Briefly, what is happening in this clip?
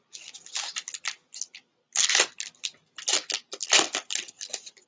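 Foil wrapper of a Pokémon trading-card booster pack being torn open and crinkled.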